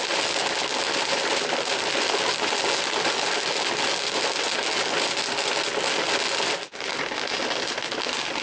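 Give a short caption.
Rotary rock tumbler running, rocks and tumbling media clattering continuously inside its turning barrel.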